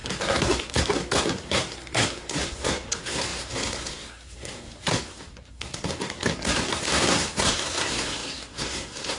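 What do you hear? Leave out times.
Scissors cutting through the thick plastic sheeting wrapped around a Christmas tree.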